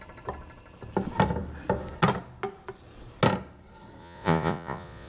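Butter melting in hot oil in a preheated frying pan, with a light sizzle, while a utensil knocks and scrapes against the pan about a dozen times at an irregular pace, some knocks ringing briefly.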